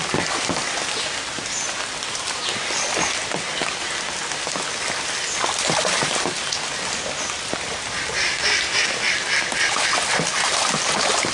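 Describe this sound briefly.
Water splashing and slapping as fish thrash at a pond's surface.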